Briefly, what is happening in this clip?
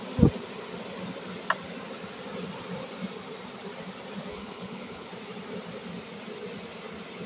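Honeybee swarm buzzing in a steady hum as thousands of bees, just dumped from a bucket at an empty hive, crawl and fly into it.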